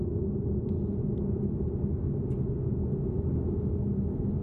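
Steady low rumble of road and engine noise inside the cabin of a moving Chevrolet car.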